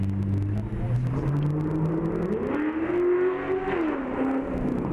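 Electric locomotive traction motors whining as the train accelerates away, the pitch climbing steadily, then dipping and levelling off near the end.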